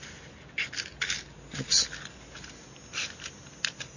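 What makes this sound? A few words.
match strike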